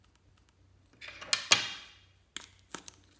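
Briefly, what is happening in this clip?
Plastic piping bags crinkling and tearing as they are cut and peeled off soft slime.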